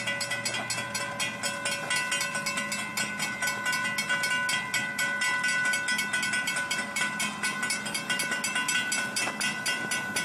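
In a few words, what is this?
crossing bell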